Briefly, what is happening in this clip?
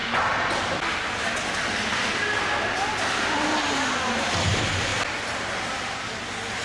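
Ice hockey game sound in an arena: a steady scrape of skates on the ice, with sharp clacks of sticks and puck against sticks and boards throughout, and players and spectators calling out now and then.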